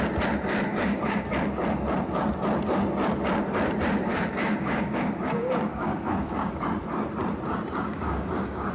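O gauge model steam train running past with loaded coal hoppers: a fast, even beat of about four to five a second over a steady rumble of wheels on the rails, slowly fading as the locomotive moves away.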